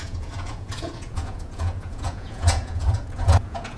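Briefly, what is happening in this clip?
Scattered light clicks and ticks of hand work on a car stereo: a screwdriver turning screws out of the factory radio's metal chassis and side brackets, and the plastic bezel and metal parts being handled.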